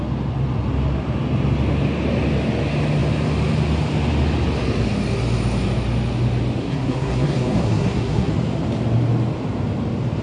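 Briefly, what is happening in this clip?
Steady city street traffic noise: vehicle engines running and passing.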